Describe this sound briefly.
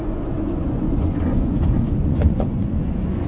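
Car engine and road noise heard from inside the cabin while driving a winding mountain road, the engine note rising and easing off in long stretches.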